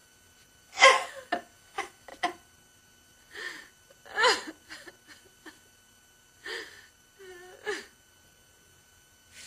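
A person gasping and sobbing in distress: a string of short, ragged cries and breaths with pauses between them, the loudest about half a second in.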